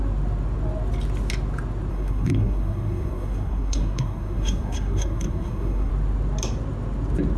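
Plastic parts of a toy telescope kit clicking and knocking as they are handled and set down on a table: scattered sharp clicks, with a duller knock about two and a half seconds in and another near the end, over a low steady hum.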